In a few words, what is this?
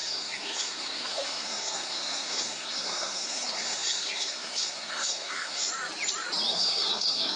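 insects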